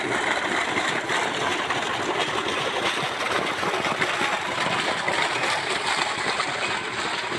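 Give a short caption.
Steady noise of an irrigation water pump running, with water gushing out of its outlet pipe into a field channel.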